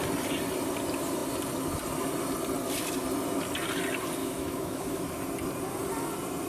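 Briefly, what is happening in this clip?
Mysore bonda dumplings deep-frying in a large kadai of hot oil: a steady, loud bubbling sizzle, with a few brief clicks.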